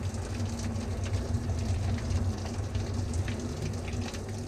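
Handheld shower head spraying water steadily, the spray splashing onto a hand and a fur jacket, with a low steady hum underneath.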